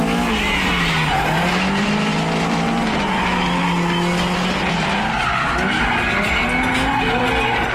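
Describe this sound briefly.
Toyota AE86 Corolla's four-cylinder engine revving up and down over and over through drift after drift, heard from inside the car, with the hiss of tyres sliding underneath.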